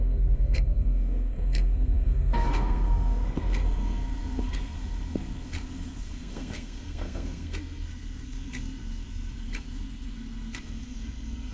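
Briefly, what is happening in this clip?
Suspense soundtrack.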